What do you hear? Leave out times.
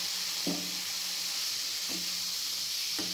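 Loud, steady sizzling as chopped green beans, potatoes and carrots fry in hot oil and tempered spices in a kadai.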